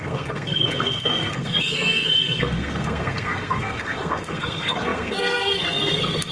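Momos deep-frying in oil in a wire basket, a steady sizzle and crackle. Vehicle horns sound over it: two short toots about one and two seconds in, and a longer honk near the end.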